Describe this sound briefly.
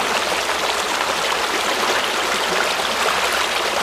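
Stream water running over rocks: a steady, even rushing.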